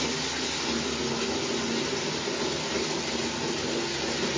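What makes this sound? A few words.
water tap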